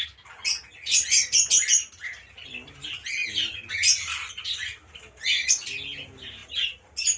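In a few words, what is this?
bird flock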